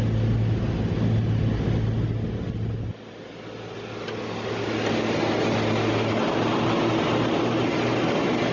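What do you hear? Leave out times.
Steady drone of a twin piston-engine light aircraft's engines and propellers heard inside the cabin, over a hiss of rushing air.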